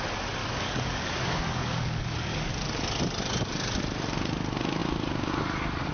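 Vehicle engine running steadily while on the move, with road and traffic noise from a town street.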